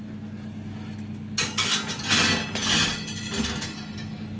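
Cast iron griddle being slid onto the metal oven rack: a quick run of metal clattering and scraping knocks about one and a half seconds in, lasting around two seconds, over a steady low hum.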